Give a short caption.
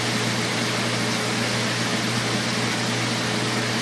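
Steady mechanical hum with a low drone and an even hiss, as of a fan or ventilation unit running.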